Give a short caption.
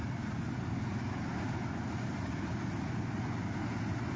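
A tractor towing a flame-weeding burner bar: a steady, unbroken engine-and-burner noise with most of its weight low down.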